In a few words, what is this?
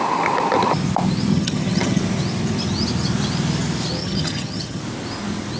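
DC motor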